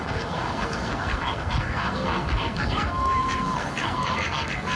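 Domestic geese and ducks calling on a pond: many short, thin calls and quacks scattered throughout, with one steady held note a little past halfway.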